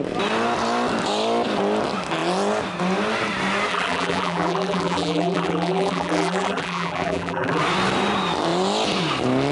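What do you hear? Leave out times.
Rally cars' turbocharged four-cylinder engines, Mitsubishi Lancer Evolutions, revving hard up and down in rapid, repeated swings as they slide and spin on snow.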